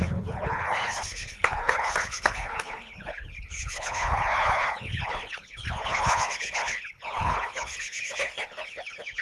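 Chickens clucking in a string of short, rough calls, one after another.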